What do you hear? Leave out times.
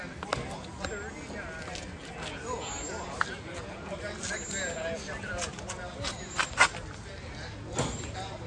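Background chatter of people talking nearby over a steady low hum.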